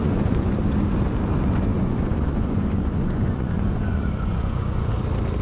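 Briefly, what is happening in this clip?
Yamaha Aerox 155 scooter's single-cylinder engine through a K'RACE standard racing aftermarket exhaust, accelerating on the road.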